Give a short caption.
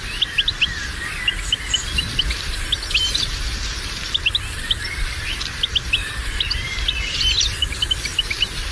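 European goldfinches calling: a few separate short bursts of twittering chirps.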